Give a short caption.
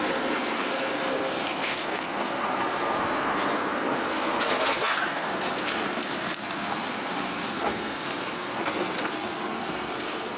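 Steady road traffic noise along a street, with a few light clicks and taps scattered through it.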